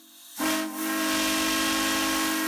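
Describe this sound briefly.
Two J1 Potomac three-chime steam whistles blowing on a steam manifold: a loud, steady chord of several notes over a hiss of steam. They sound in long blasts broken by brief cut-offs.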